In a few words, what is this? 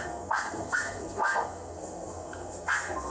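dog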